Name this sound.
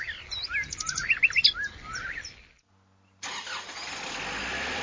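bird; tractor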